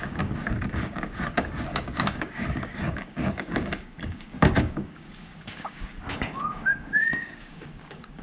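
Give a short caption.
Hand work under a car: irregular clicks, scrapes and knocks from a screwdriver driving self-tapping screws into the plastic front splitter and air dam.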